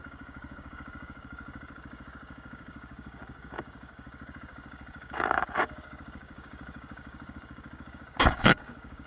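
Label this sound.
motorcycle engine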